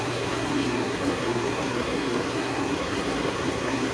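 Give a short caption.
Refrigerant recovery machine running steadily, its compressor drawing the last R-134a vapor out of a disposable cylinder down into a vacuum, with a steady hum and tone.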